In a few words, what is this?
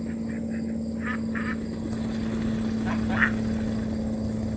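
duck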